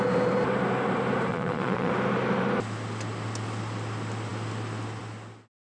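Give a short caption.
Airliner cabin noise in flight: a steady engine and airflow drone with a low hum.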